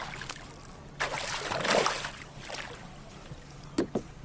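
A hooked fish splashing at the water surface as it is scooped into a landing net, the loudest splashing between about one and two and a half seconds in, over a steady low hum. A couple of short knocks near the end.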